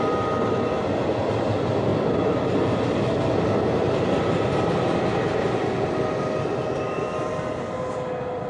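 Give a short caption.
Regional passenger train of coaches with an E464 electric locomotive passing: a steady rumble of wheels on the rails.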